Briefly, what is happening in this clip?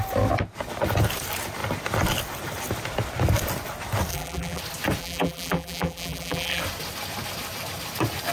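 A cleaver chopping red onion on a wooden cutting board: sharp knocks on the wood, including a quick run of about six chops, with scattered single chops after it. Before the chopping starts there is a steady background hiss.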